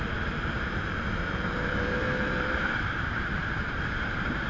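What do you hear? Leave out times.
Riding noise picked up by a bike-mounted action camera: a steady rumble and rush, with a motor whose pitch rises and levels off several times, as when accelerating.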